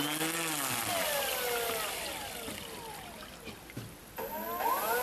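The 3 kW electric motor and propeller of a radio-controlled Cessna 185 float plane whining as it moves on the water. The pitch swells up and falls back in a throttle burst about half a second in, the loudest part, and again more briefly around four and a half seconds in.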